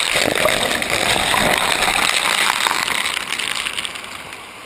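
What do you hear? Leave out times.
Jet ski engine running at speed, a steady drone with water and wind rushing past.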